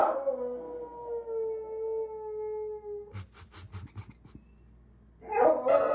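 Dog howling: one long howl of about three seconds that slides slightly lower, then a quick run of sharp clicks, then a second howl starting near the end.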